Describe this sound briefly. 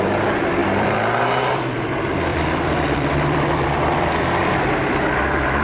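Engines of off-road 4x4 trucks running, their pitch stepping up and down again and again as they are revved.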